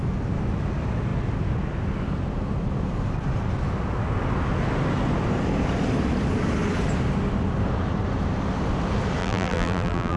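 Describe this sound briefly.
Steady low engine and road rumble from the vehicle carrying the camera as it drives through city traffic.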